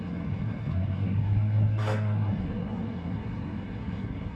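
A vehicle engine running at idle, a steady low hum that grows louder for a moment in the middle, with one sharp click about two seconds in.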